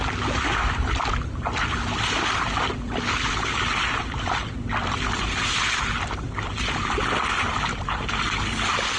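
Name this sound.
wading footsteps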